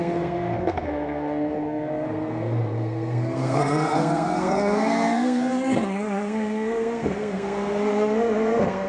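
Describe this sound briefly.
Rally cars driven flat out on a tarmac stage: engines revving hard and climbing in stepped pitch through gear changes.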